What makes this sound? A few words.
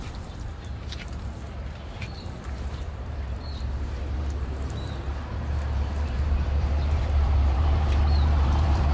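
watering can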